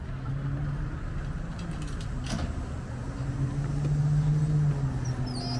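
Pickup truck engine running at idle, swelling briefly about three and a half seconds in and then easing back, with low wind rumble on the microphone.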